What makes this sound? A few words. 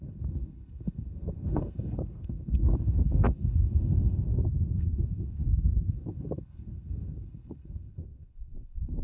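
wind, waterfall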